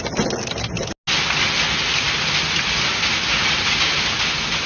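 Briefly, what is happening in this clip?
Heavy rain and hail, heard in several clips cut together. First comes a loud, steady downpour. A rougher stretch follows, recorded from inside a moving vehicle.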